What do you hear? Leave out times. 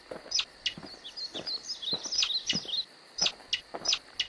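Footsteps of a person walking over grassy ground, irregular soft steps throughout, against insects chirping steadily in a fast pulsing rhythm.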